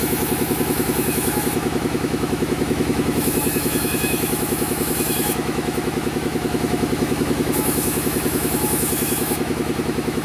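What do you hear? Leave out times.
Sawmill machinery running: a steady engine.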